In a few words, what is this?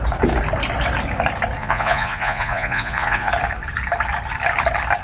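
background hiss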